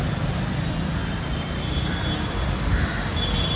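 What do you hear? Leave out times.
Busy street ambience: a steady low rumble of traffic, with a few short crow caws over it.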